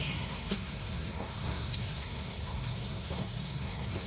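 Steady high-pitched drone of an insect chorus, with a couple of faint clicks.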